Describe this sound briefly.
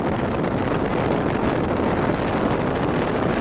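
Steady road and engine noise inside a moving car's cabin.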